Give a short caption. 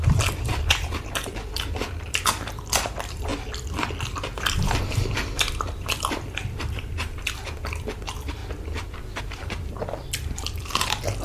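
Close-miked eating: wet chewing and mouth sounds of a person eating rice and mutton curry by hand. Many small, irregular wet clicks run throughout.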